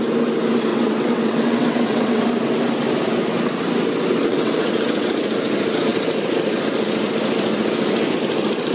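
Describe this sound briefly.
2003 Cedarapids MVP 280 cone crushing plant running: a loud, steady mechanical drone of its machinery with a constant low hum, unchanging throughout.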